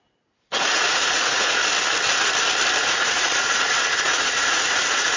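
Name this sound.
mixer grinder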